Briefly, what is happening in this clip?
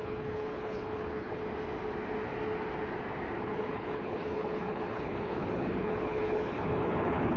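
Boeing 787 twin jet engines (GE GEnx) at takeoff thrust during the takeoff roll, liftoff and climb-out: a steady jet roar with several constant whining tones.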